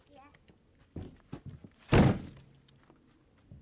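A log round of firewood dropped into the plastic bed of a utility vehicle, landing with one loud, heavy thunk about two seconds in. A lighter knock comes about a second earlier.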